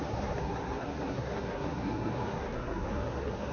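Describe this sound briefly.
Drift kart driven around a track, heard from on board.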